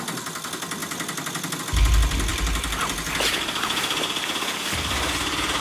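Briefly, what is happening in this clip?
Auto-rickshaw engine running with a fast, steady putter.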